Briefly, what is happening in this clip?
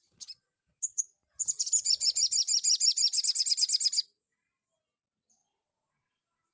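Olive-backed sunbird calling: scattered short, high chips.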